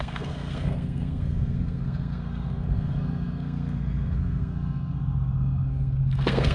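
A hooked largemouth bass splashing at the surface near the end as it is reeled in beside the kayak, over a steady low hum.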